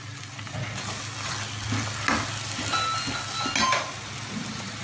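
Tomato masala sizzling in ghee in a pan while a steel spatula stirs it. Two sharp knocks of the spatula against the pan come a second and a half apart.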